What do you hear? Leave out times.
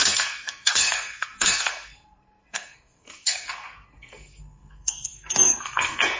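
Hex key clicking and clinking against metal as a hex screw is turned to fasten an elliptical trainer's pedal to its pedal bracket.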